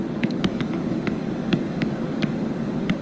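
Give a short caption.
Stylus tip tapping and scratching on a tablet's glass screen during handwriting.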